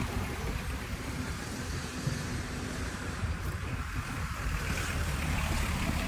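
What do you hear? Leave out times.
Street noise with a steady low rumble of traffic.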